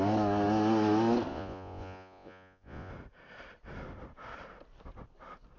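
KTM two-stroke enduro motorcycle engine revving, its pitch rising and dipping, then cutting out abruptly about a second in as the bike goes down on a steep trail. Irregular scrapes and knocks follow as the bike falls over on its side.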